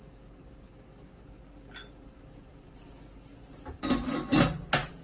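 Kitchenware clinking and knocking, glass and hard plastic against each other. It starts quiet; about three and a half seconds in come three sharp clatters within a second, then a few lighter knocks.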